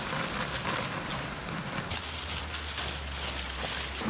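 A loaded wheelbarrow pushed across wet grass: scattered crackling, rustling and footsteps, with a louder thump near the end.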